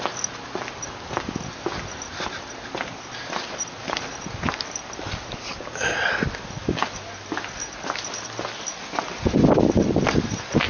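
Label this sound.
footsteps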